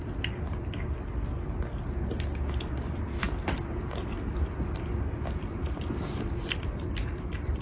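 A young cat eating soft wet cat food from a bowl: faint, irregular chewing clicks.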